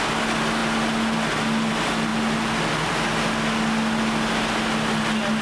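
Ship engine-room machinery noise with a steady low hum that comes in just after the start. A second, lower hum joins it, and near the end both begin to pulse a few times a second.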